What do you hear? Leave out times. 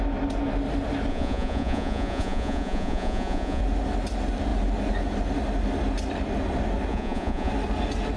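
Norfolk Southern diesel freight locomotives (ex-Conrail units) passing close by with their train, a steady low engine rumble and hum with scattered metallic clicks from the cars and wheels.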